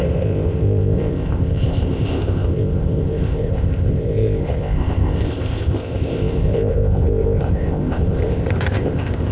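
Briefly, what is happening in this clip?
Boat engine running steadily, with water rushing along the hull.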